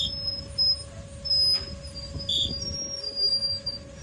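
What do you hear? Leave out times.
Fishing trawler's deck machinery and engine running with a steady hum and low rumble, and repeated short, high-pitched wavering squeals on top.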